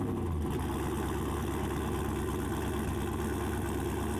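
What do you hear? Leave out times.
The Ice Charger's 500 hp V8 crate engine running loudly through a nearly unmuffled straight-pipe exhaust with double-walled tips.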